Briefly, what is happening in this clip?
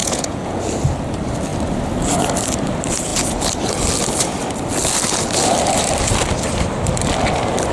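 A small zip-lock plastic bag crinkling as it is handled, over a steady rush of outdoor air.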